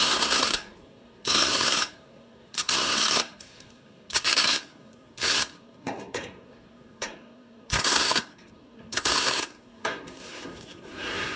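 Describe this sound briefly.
Wire-feed welder laying short stitch welds on the steel roll pan.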